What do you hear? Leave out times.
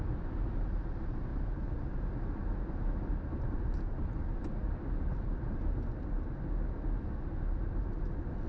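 Steady road and tyre noise with engine hum, heard from inside a car cabin at freeway speed.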